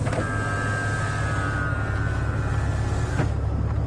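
The motorised navigation screen of a 2005 Honda Odyssey whirring for about three seconds as it tilts back up over the in-dash six-disc CD changer, with a click as it starts and a faint click as it stops.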